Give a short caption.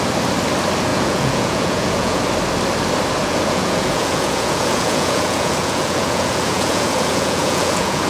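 Swollen, fast-flowing river in flood rushing steadily.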